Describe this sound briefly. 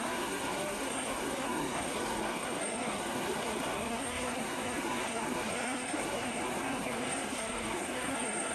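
MBB Bo 105 twin-turbine air ambulance helicopter running on the ground with its main and tail rotors turning: a steady engine and rotor noise with a thin, constant high whine.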